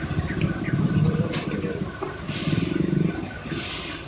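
Sweet potato vines and leaves rustling as they are pulled up and hands work in the loose soil, in two soft swells with a small click between them, over a steady high hiss and some low rumbles.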